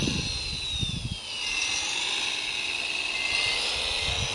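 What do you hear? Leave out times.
Electric drive and gear whine of a 1/14-scale RC Komatsu WA470-6 wheel loader, rising and falling in pitch again and again as it drives and works its bucket. Gusts of wind rumble on the microphone a few times.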